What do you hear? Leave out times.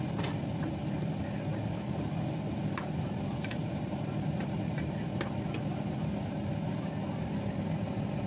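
Steady mechanical hum, like a motor or fan running, with scattered light clicks and taps.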